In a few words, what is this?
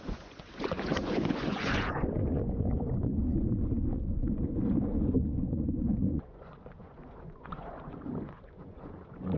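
water splashing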